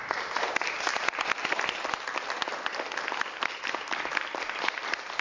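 A theatre audience breaks into applause all at once and keeps clapping steadily, many hands at once.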